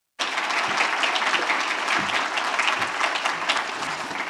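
Audience applauding, starting abruptly about half a second in and slowly tapering off.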